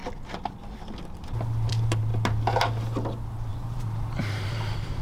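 Scattered clicks and light knocks of hands working the bonnet cable and its cracked rubber grommet in a car's engine bay. A steady low hum comes in about a second in.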